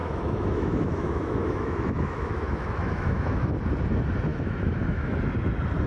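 Gusty wind buffeting the microphone, a loud, rough, steady noise heaviest in the low end.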